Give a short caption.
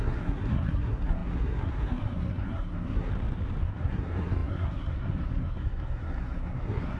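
BMW F850GS Adventure's parallel-twin engine running steadily at about 85 km/h on a washboard-corrugated dirt road, mixed with a constant rumble of tyres and suspension over the ridges and wind on the microphone.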